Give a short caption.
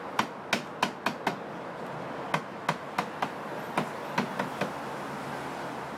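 A cooper's hammer striking a hoop driver, driving the hoops down tight on an oak whisky barrel.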